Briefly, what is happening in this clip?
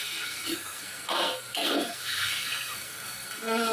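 A metal ladle scraping and tossing leafy greens around a steel wok in about half a dozen separate strokes, with a steady hiss underneath.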